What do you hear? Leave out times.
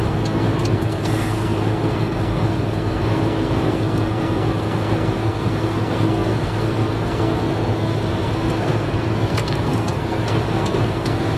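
Road noise inside a car cruising at motorway speed: a steady low drone of tyres and engine with a faint steady hum above it.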